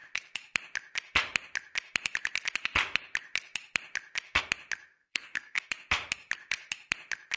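A rapid run of sharp percussive clicks and taps, several a second, broken by a brief pause about five seconds in.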